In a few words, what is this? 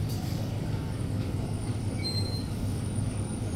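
vehicle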